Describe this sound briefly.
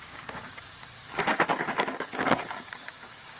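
French fries shaken in a lidded plastic container to coat them with cheese powder: a dry rattling and rustling of fries against the plastic, in repeated bouts with short pauses.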